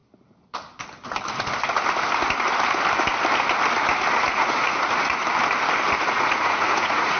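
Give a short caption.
A large audience applauding in a lecture hall.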